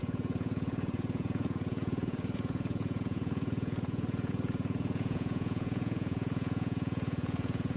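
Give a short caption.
Motorcycle engine running steadily, its pitch holding level with no revving.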